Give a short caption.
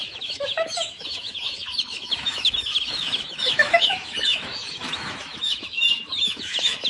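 A crate full of young chicks peeping all at once, a dense, continuous chorus of high, short overlapping cheeps.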